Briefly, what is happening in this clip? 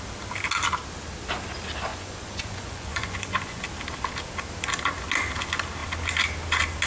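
Brass nuts being threaded by hand onto SMA connectors through an aluminum case's end panel: irregular small metallic clicks and scratches.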